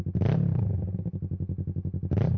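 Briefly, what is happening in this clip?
Yamaha R3's 321 cc parallel-twin engine breathing through an M4 Street Slayer exhaust with its baffle removed, revved on the stand: silly loud. A few single throttle blips come first.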